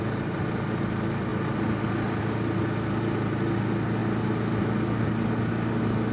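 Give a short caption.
Engine of a moving road vehicle running at a steady speed, with an even pitch, over road and wind noise.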